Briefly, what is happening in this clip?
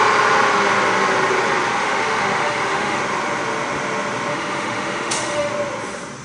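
Bridgeport Series 1 milling machine's variable-speed spindle head running, its whine falling steadily in pitch and getting quieter as the spindle is slowed.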